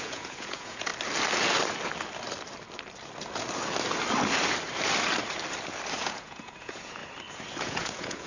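Dry leaf litter rustling and crunching under footsteps and handling, in irregular crackling bursts, loudest about one and a half seconds in.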